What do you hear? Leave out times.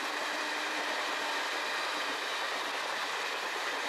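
WCAM-1 electric locomotive passing at speed, its traction-motor blowers whining.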